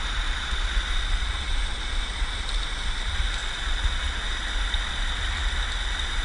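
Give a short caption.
Steady rushing of water at a spillway, an even hiss with a low rumble underneath.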